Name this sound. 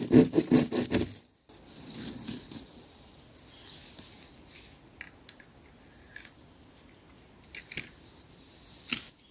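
hand saw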